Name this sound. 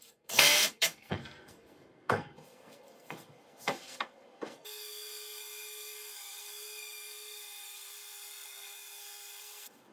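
cordless drill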